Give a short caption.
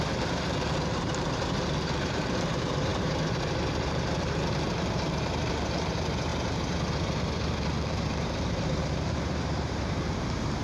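Scania 94D 230 tanker's five-cylinder 9-litre diesel idling steadily, with a steady hiss above the engine note.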